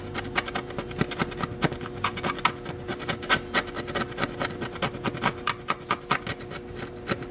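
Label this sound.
screwdriver scraping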